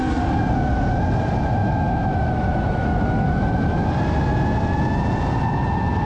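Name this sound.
drone motors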